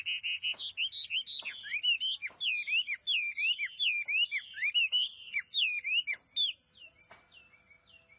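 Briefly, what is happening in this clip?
Chinese hwamei singing.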